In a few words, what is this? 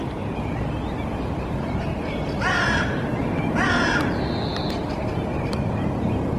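bird call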